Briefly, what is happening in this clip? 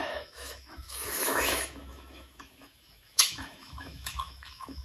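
Close-miked eating of young pineapple: bites and chewing mouth sounds.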